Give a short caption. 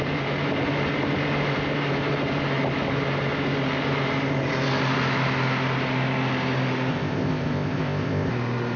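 A vehicle engine running steadily while driving.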